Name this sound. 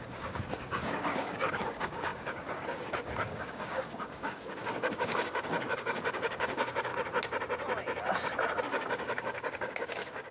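dog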